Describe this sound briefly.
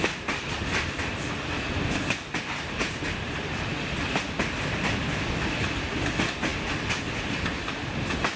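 Wheels of a regional passenger train running over jointed track at speed, heard from an open carriage window: a steady rumble and rattle with frequent sharp clicks as the wheels cross the rail joints.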